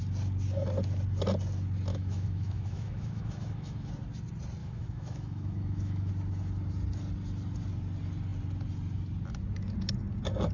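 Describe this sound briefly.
Metal hose fittings clicking and scraping as a garden hose is handled and screwed onto a pressure washer's water inlet, with a few sharp knocks. A steady low hum runs underneath, swelling and fading.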